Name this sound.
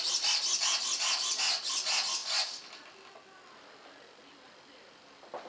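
rubbing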